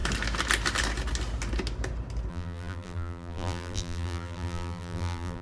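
Small clicks and rustles of hands handling a cutting, a packet of rooting powder and a pot of soil. There is a quick cluster in the first second, then a few scattered clicks.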